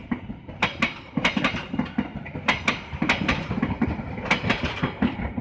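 Passenger train coaches passing close by, their wheels clacking over rail joints in quick pairs, a pair roughly every second, over a steady rolling rumble.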